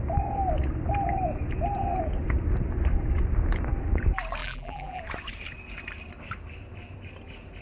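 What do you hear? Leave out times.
Shallow stream water trickling.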